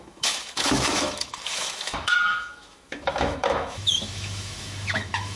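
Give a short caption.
Food containers being moved about in a refrigerator: glass jars and bottles clinking and knocking on glass shelves, and plastic drawers being handled. There are many separate knocks, with longer stretches of handling noise.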